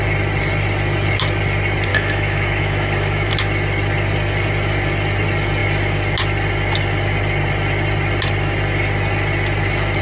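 Aquarium equipment running with a steady low hum, while water drips sharply about every two seconds, five times in all.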